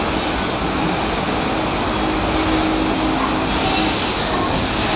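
Steady running noise of a Keikyu 1500-series electric train standing at the platform just after arriving, with a faint steady hum partway through.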